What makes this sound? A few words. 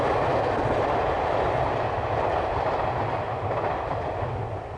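diesel train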